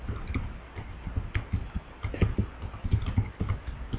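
Typing on a computer keyboard: a quick, irregular run of keystroke clicks with low thuds.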